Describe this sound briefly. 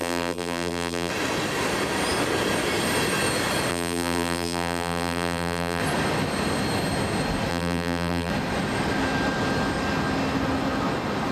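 Freight train of covered hoppers and tank cars rolling past at close range, wheels clicking and rumbling over the rails, with faint high-pitched wheel squeals.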